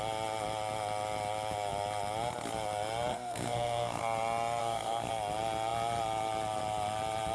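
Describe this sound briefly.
Two-stroke petrol chainsaw running at high revs while ripping lengthwise through a coconut palm log. Its engine note wavers up and down as the load changes, and it dips briefly a few times.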